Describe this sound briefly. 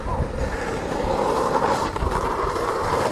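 Skateboard wheels rolling over asphalt.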